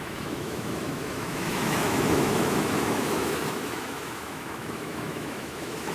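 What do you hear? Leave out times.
Ocean waves breaking and washing up on a sandy beach.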